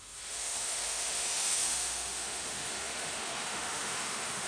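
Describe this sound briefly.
Water poured in a thick stream into a large metal pot of toasted small pasta, adding the cooking water to the browned macaroni. A few faint clicks.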